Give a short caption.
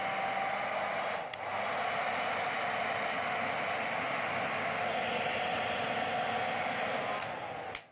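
Wahl pet hair dryer blowing, switched between its settings: the fan noise steps up and down in loudness several times.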